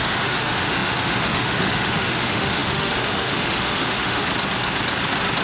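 Large tour bus's diesel engine idling steadily while parked.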